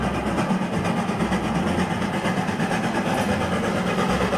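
Full-size steam locomotive dressed as Thomas the Tank Engine, working along the track with its coaches: a steady, loud running noise.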